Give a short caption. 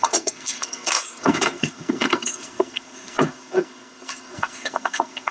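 Plastic shampoo and body-wash bottles being set down and shuffled on plastic shower-surround shelves: a string of light, irregular knocks and clacks over a faint steady hum.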